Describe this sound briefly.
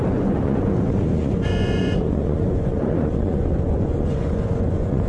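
Motorcycle engine held at steady high speed, around 160 km/h, under heavy wind rush on the onboard microphone.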